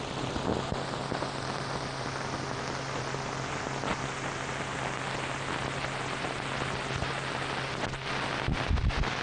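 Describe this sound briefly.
Hiss and crackle from an old optical film soundtrack running over blank leader, with scattered sharp clicks and pops and a steady low hum underneath.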